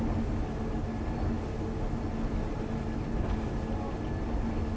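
Aquila 47 Molokai power catamaran's engines running near wide open at about 63 mph, heard from the helm as a loud, steady drone with a constant hum of unchanging pitch.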